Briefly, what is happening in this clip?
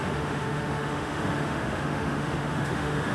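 Kubota M6040 SU tractor's four-cylinder diesel engine running steadily as the tractor drives, heard loud and close from on board.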